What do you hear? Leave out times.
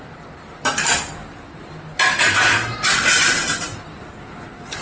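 Stainless steel dishes and a ladle clattering and scraping as idli and sambar are served. There is a short burst of clatter.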